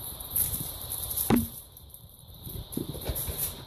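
A single sharp knock about one and a half seconds in, against faint rustling.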